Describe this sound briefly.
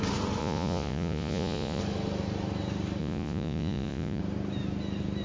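Steady low hum of a running engine, unchanging in pitch.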